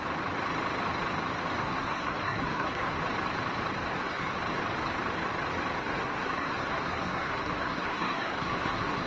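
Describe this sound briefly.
Steady, unchanging vehicle drone, like a large vehicle idling, with a constant high whine running through it.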